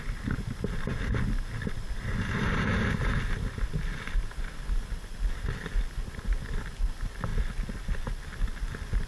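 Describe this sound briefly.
Wind rumbling on a camera microphone.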